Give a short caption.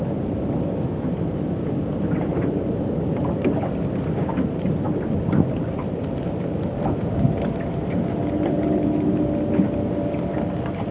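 Steady outdoor rumble of wind and open water on the bay, with a faint steady engine drone from a distant motor and scattered small clicks and splashes.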